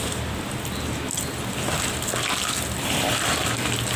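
A hand squelching and kneading thick, wet drumstick-leaf bonda batter in a plastic bowl: soft, faint squishes with a couple of light clicks.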